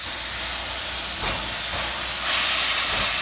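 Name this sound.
steam locomotive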